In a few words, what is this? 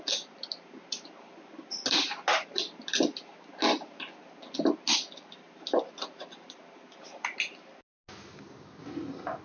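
hand tools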